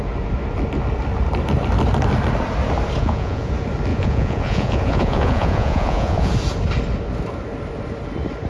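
Diesel locomotive running as it rolls slowly along the track, a steady low rumble with scattered clicks and clanks from the wheels on the rails, loudest about one and a half seconds in and again around the middle.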